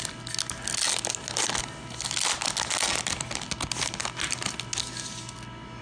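Foil wrapper of a Topps Opening Day baseball card pack being torn open and crinkled by hand, in a run of sharp rustling bursts that stop about four and a half seconds in.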